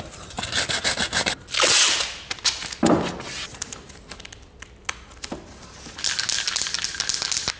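Masking tape and masking paper being handled on car bodywork: a short tearing rasp about two seconds in, then rapid crinkling and rubbing of paper near the end.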